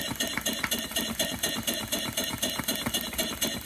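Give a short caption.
Model Corliss steam engine running at full governed speed, with a quick, even clicking rhythm.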